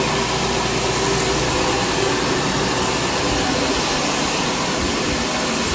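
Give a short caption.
Steady rushing noise of a sensor faucet running water into a bathroom sink.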